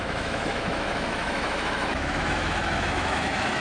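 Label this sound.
truck engine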